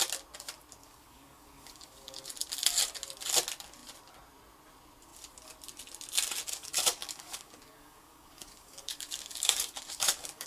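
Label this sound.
card pack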